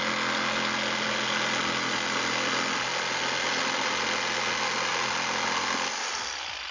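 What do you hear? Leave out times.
An old corded XU1 jigsaw with a fine-tooth blade cutting through a 3 mm polycarbonate sheet: the motor runs at a steady speed while the blade rasps through the plastic.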